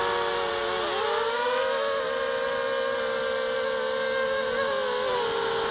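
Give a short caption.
Racing quadcopter's electric motors and propellers whining steadily in flight, the pitch wavering up and down with throttle.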